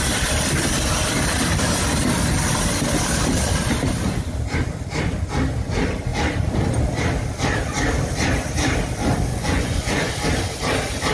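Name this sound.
steam locomotive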